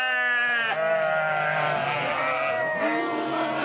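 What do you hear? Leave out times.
A flock of sheep bleating: many voices overlap almost without pause.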